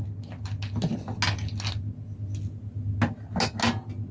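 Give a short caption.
A metal spoon scooping crunchy corn snacks from a plastic tray: the pieces rattle and crunch as they are stirred and lifted.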